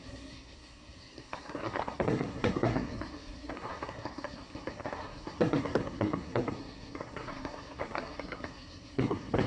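Fireworks display: aerial shells bursting in three clusters of sharp bangs and rapid crackling, about two, five and a half and nine seconds in.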